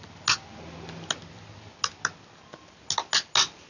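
Computer keyboard keystrokes as text is typed: faint, irregular clicks, a few spread out early on and a quicker run of them in the second half.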